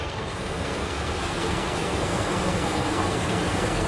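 1950 Studebaker Bullet Nose's flathead straight-six engine idling steadily, just after being started.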